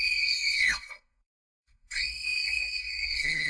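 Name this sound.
scream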